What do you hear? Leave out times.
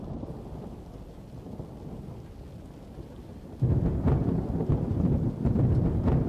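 Thunder rumbling through a thunderstorm.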